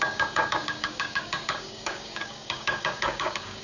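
Metal spoon beating egg yolk and yogurt in a glass bowl, clinking against the glass in a rapid, even rhythm of several strokes a second.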